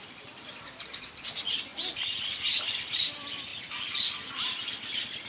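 Small birds chirping, many short high notes overlapping, getting busier about a second in.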